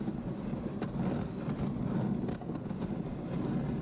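A dog sled running along a packed snow trail behind its team: a steady, even rumble of the runners over the snow.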